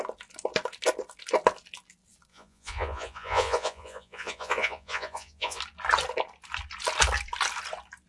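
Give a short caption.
A soaked bar of soap being lathered with water.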